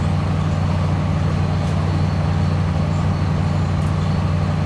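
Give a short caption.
Inside a CAF Class 3000 diesel multiple unit under way: a loud, steady drone from the running train and its air conditioning.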